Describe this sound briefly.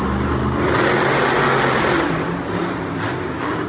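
Monster truck supercharged V8 engines running loud and deep as two trucks race, echoing around an indoor arena.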